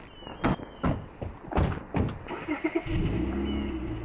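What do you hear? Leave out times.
Several sharp thunks, like car doors shutting.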